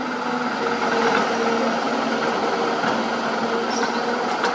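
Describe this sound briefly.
Hyundai 220 crawler excavator's diesel engine running under load as it digs and swings, with a low hum that comes and goes, plus the noise of loose earth being dumped into a steel dump-truck bed.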